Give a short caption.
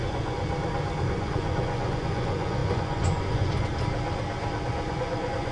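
The motor of a small amusement-ride tractor running steadily as it travels along its guide track.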